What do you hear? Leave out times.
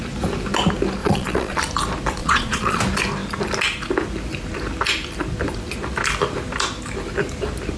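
Chewing of spicy snail meat.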